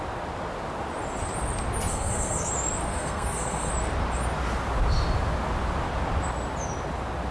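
Small birds chirping in high, thin calls for a few seconds, with a few more short chirps later, over a steady low rumble of background noise. A dull low thump about five seconds in.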